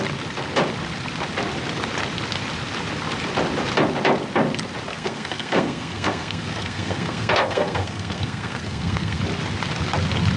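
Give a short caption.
Wind buffeting a camcorder microphone outdoors.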